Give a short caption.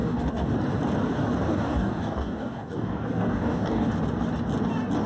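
Vintage tram car running along the rails: a steady low rumble of the moving car and its wheels on the track.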